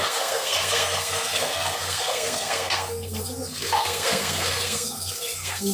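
Water running from a wall tap into a plastic bucket, with splashing and sloshing as clothes are pushed down and worked by hand in the water.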